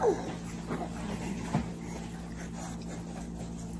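A baby's few faint, short whimpers, the first falling in pitch, over a steady low hum.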